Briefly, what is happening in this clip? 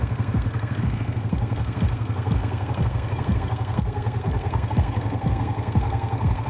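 Honda CG125's freshly restored single-cylinder four-stroke engine idling steadily with an even beat.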